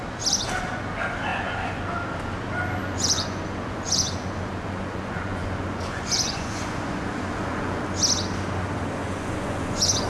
Laneway-1965 Main Street, VIVO Media Arts Centre
Dogs barking, birds, occasional traffic